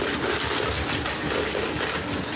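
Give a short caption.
Shark upright vacuum cleaner running steadily on a shag rug, its motor humming, with bursts of crackling rattle as hidden debris in the pile is sucked up.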